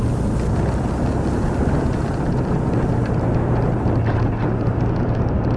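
A vehicle on the move: a steady low engine hum under road noise, the hiss thinning out about two-thirds of the way through.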